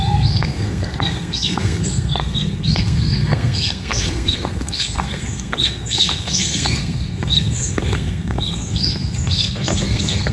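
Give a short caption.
Small birds chirping, many short high calls repeated in quick succession, faint.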